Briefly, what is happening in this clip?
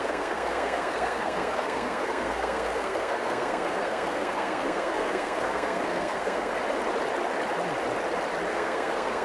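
Shallow stream flowing over a stony bed: a steady rush of running water.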